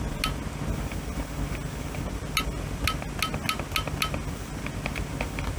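Sharp clicks from a Sony RMT2100 Betamax remote control as it is worked by hand: one click about half a second in, then six in quick succession near the middle.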